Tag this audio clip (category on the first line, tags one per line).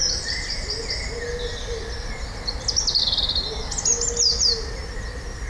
Soundscapes > Nature
field-recording
meadow
phenological-recording
soundscape
raspberry-pi
alice-holt-forest
natural-soundscape
nature